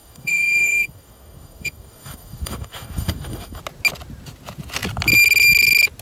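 Metal detector beeping a steady high tone over a buried metal target. There are two half-second beeps at the start, short blips after, then louder, longer, broken beeping from about four and a half seconds in. Faint scraping of soil runs between the beeps.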